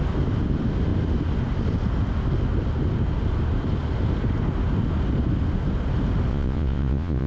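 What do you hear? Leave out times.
Steady wind rumble on the microphone mixed with the road noise of a moving vehicle, loud and unbroken.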